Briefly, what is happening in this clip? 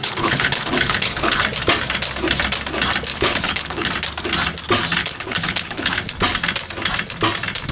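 1911 Tangye AA 'Benzoline' single-cylinder stationary petrol engine running on its original magneto ignition: a steady mechanical clatter of quick ticks.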